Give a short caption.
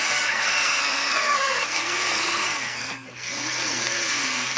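Remote-control toy excavator's electric motors whining as its boom and bucket move, the pitch rising and falling.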